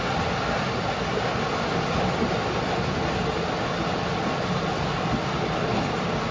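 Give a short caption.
Railway coach wheels rolling along the rails, heard from close beneath the coach: a steady running noise of wheel on rail.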